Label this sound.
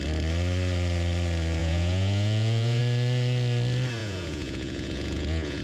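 chainsaw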